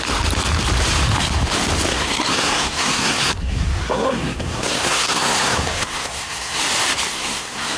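Rustling and crinkling of nylon camping gear being handled, as a sleeping bag is stuffed into its sack and the tent gear is packed, with a low rumble through the first half.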